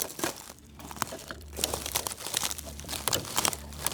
Soundscapes > Nature
Walking on Dry Crunchy Forest Floor (Bedgebury Forest)
📍 Bedgebury Pinetum & Forest, England 14.05.2025 11.39am Recorded using a pair of DPA 4060s on Zoom F6